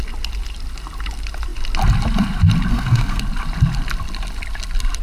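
Underwater sound picked up by a camera submerged on a reef: a muffled low wash of moving water with many scattered short clicks and crackles, and a few low thumps in the middle.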